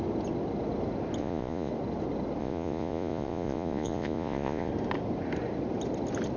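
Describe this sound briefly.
A bird picking at seed on a feeder tray.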